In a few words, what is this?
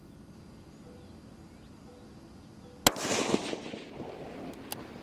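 rifle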